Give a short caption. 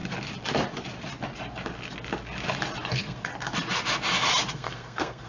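Hands rubbing and scraping against cardboard box flaps and plastic packaging while unpacking.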